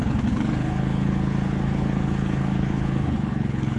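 Briggs & Stratton Intek engine of a Craftsman riding mower running just after starting, settling to a steady speed about a second in, with a small change in pitch near the end. It runs smoothly on its new head gasket.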